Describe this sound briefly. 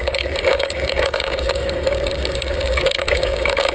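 Hardtail mountain bike rolling fast down a rough dirt singletrack, heard through a handlebar-mounted camera: a loud, steady rumble of wind and tyres with constant rattling clicks from the bike.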